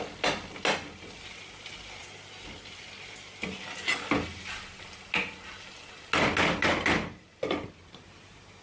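Wooden spoon stirring and scraping through thick curry in a non-stick pot, knocking against the pot's sides. A quick run of about five sharp knocks comes around six and a half seconds in, and then the glass lid is set on the pot.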